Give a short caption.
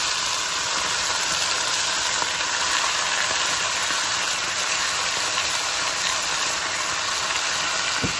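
Raw chicken breast strips frying in hot lard in a pot.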